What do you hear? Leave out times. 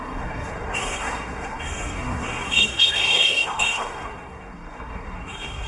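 Road traffic with vehicle horns honking.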